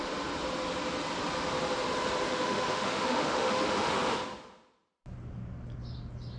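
Steady whirring machine noise with a constant hum in it, fading out about four and a half seconds in; after a short gap, a quieter low electrical hum.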